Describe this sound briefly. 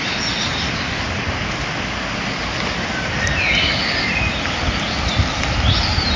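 Steady rush of a fast mountain river, with a bird chirping briefly several times over it.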